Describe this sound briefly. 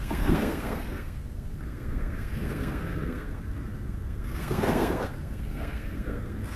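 Small sea waves lapping onto a pebble beach, in a binaural recording.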